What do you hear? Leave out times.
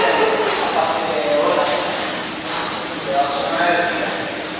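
Indistinct voices talking in the background, with a few short knocks.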